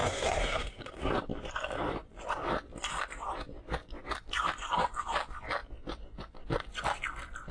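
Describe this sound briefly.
Ice being bitten and chewed close to a clip-on microphone.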